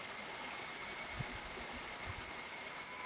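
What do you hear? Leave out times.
Steady high-pitched insect chorus, with a few brief bird chirps and some faint low thumps.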